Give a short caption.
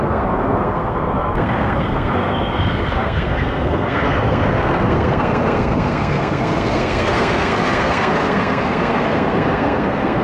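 Two F-22 Raptors' F119 turbofan engines and a propeller warbird flying past in formation.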